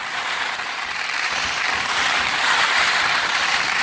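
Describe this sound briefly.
Aerial fireworks going off: a rapid, irregular string of bangs and crackles.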